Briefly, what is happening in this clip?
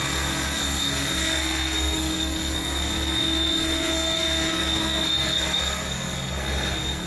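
Mikado Logo 600 electric RC helicopter in flight: a steady motor and rotor whine with blade swish, rising and falling in pitch several times as it passes back and forth.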